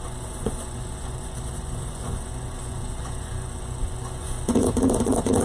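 Steady low electrical hum. About four and a half seconds in comes a short, louder burst of rustling and knocking close to the microphone.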